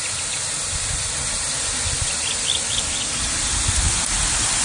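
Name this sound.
wind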